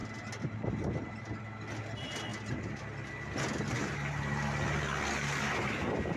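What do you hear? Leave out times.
Road noise from inside an open three-wheeled rickshaw riding over a bridge deck: frequent rattles and knocks of the body and a steady high-pitched whine.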